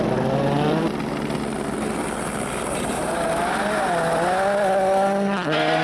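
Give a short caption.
Ford Fiesta rally cars' engines revving hard, the pitch climbing and dropping with gear changes and lifts. Several passes are spliced together.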